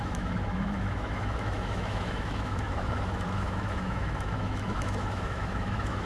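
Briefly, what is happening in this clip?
Boat's outboard motor running steadily underway, with the wake churning and water rushing past the hull.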